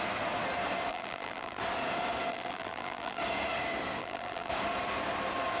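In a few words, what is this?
train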